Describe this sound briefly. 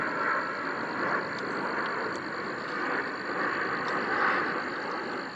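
Airplane passing overhead: a faint, steady rushing noise that swells and fades slowly.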